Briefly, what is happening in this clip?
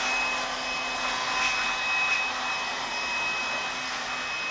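Handheld pet blow dryer running steadily, blowing air over a dog's wet coat: a rush of air with a steady high motor whine.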